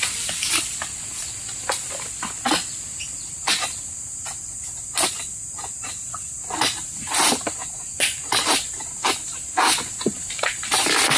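Pole-mounted harvesting sickle cutting into an oil palm's fibrous frond bases high in the crown: irregular sharp cracks and scrapes, coming more often in the second half, over a faint steady high hiss.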